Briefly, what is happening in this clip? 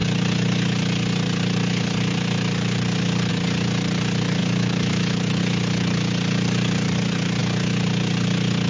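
Engine of a motorized outrigger boat (bangka) running steadily and without change, a loud low drone.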